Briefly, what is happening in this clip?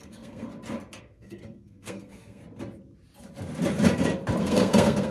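Sheet-metal parts of a small folding wood stove being slid, stacked and shut away inside its box: bouts of scraping and knocking metal.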